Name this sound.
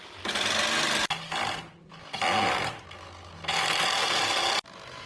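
electric drill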